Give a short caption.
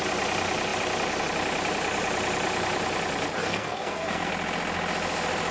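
John Deere 2720 compact tractor's three-cylinder diesel engine running steadily under load as it drives its front-mounted rotary broom.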